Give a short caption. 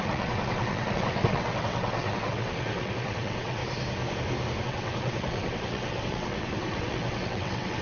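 Express passenger train running at speed, heard from inside a coach: a steady rumble of the wheels on the rails.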